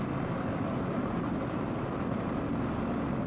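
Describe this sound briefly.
Steady low background noise with no distinct events, such as distant traffic or machinery might make.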